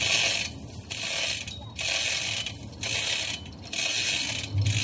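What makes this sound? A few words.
chain hoist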